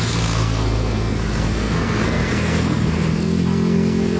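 An engine running steadily with a low hum, its pitch changing about halfway through.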